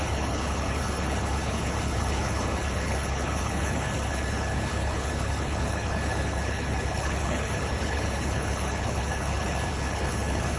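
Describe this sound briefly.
Helicopter in flight heard from inside the cabin: a loud, steady low drone of engine and rotor, with a faint steady high whine above it.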